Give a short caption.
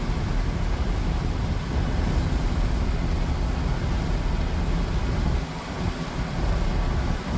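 Pickup truck cruising at highway speed, heard from inside the cab: a steady low rumble of road and wind noise.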